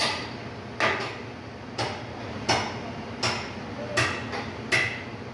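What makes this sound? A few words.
hammer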